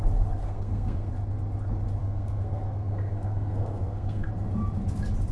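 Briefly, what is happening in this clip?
KiHa 48 500-series diesel railcar running: a steady low diesel engine hum and rumble at an even pitch, with a few faint scattered clicks.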